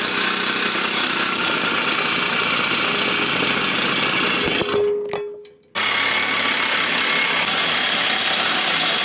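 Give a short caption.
Power cutting tool slicing through the truck's bent steel C-channel bumper supports in a long, steady cut.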